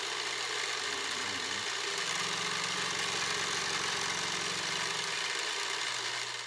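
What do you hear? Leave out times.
A small bench milling machine running, its cutter milling a brass casting.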